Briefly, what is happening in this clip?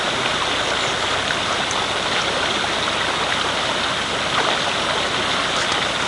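Shallow stream running over stones and riffles: a steady, even rush of water.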